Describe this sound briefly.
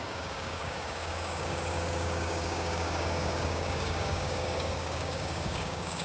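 Tractor engine running steadily while it pulls a seeder with spring-tine harrows sowing cover crop seed.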